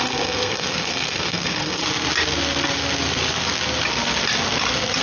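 Fried rice sizzling steadily in a hot wok as sweet soy sauce is poured over it. Sharp clicks of the metal spatula come once about two seconds in and several times near the end.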